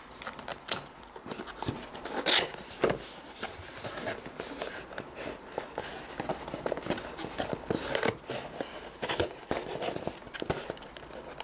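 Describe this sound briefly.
Product packaging being handled: a cardboard box opened, plastic parts bags crinkling and a paper leaflet rustling, with irregular rustles, scrapes and small knocks throughout.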